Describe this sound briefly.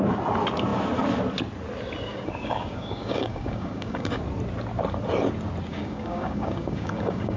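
Close-up eating sounds of noodle seblak: wet chewing, slurping of noodles and many short sharp mouth clicks and smacks.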